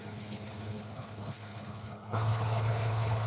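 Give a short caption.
Electric air compressor running.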